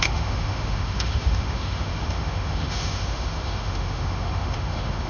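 Bratwursts on a small charcoal kettle grill being turned with metal tongs: a few sharp metal clicks near the start, and a brief sizzle about two and a half seconds in, over a low steady rumble.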